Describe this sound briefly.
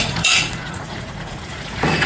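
A ladle stirring a thick chicken masala in a stainless steel pot, scraping and clinking against the metal at irregular moments.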